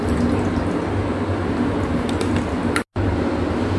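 Milk pouring from a plastic pouch into a stainless steel pot, over a steady background hum. The sound cuts out briefly about three seconds in.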